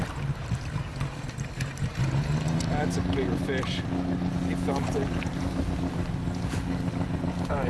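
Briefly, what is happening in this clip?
A boat's engine runs steadily nearby.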